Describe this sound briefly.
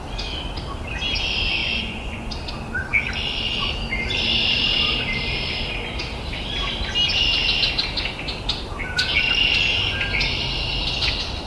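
Birds chirping and calling in repeated short bursts over a steady background drone of insects.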